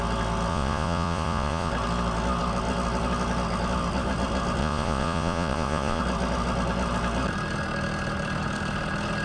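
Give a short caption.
Two-stroke motorized-bicycle engine running under way as the bike is ridden.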